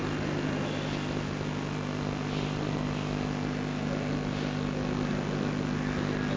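Steady low hum with an even hiss and a faint thin high whine, with no distinct events.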